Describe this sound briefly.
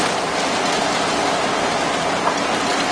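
Steady road and engine noise inside a moving motorhome's cab.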